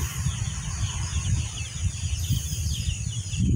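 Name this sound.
bird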